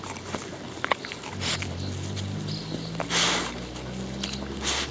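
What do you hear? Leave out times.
Dog sniffing and mouthing a peanut shell in grass. Scattered small crunches and clicks come through, along with several short puffs of breath.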